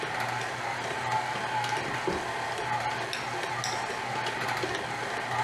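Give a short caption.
KitchenAid stand mixer running on low speed, its dough hook kneading a dough that is just coming together: a steady motor hum with occasional light clicks.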